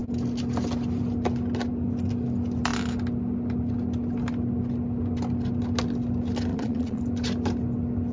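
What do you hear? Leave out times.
Panels and small plastic connectors of a cube storage organizer clicking, knocking and clattering as they are handled and fitted together, with some rustling of packaging. A steady low hum runs underneath.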